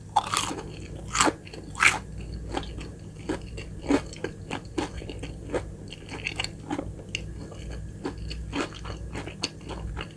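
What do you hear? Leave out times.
A person biting into and chewing crispy breaded Popeyes chicken nuggets. The sound is a run of sharp crackling crunches from the fried crust.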